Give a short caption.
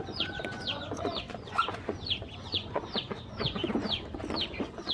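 Ducklings peeping steadily.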